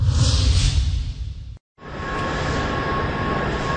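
A news-bulletin transition sound: a deep boom under a swooshing whoosh, lasting under two seconds and cutting off abruptly. After a moment of silence, the steady ambient noise of a large railway station hall follows, with a faint held tone in it.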